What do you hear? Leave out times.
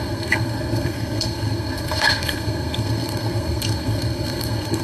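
Mouth chewing a crunchy hard taco shell, with scattered crisp crunches, over a steady low hum.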